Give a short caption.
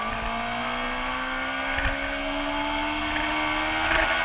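Suzuki sportbike engine heard from on board at track speed, with rushing wind over the microphone.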